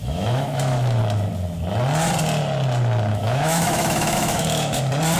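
Turbocharged 2005 Acura RSX Type S four-cylinder engine idling, then revved about four times from about half a second in, the exhaust pitch rising and falling with each rev. It breathes through a 3-inch downpipe stepped down to a 2.5-inch system with a small resonator and a bullet muffler.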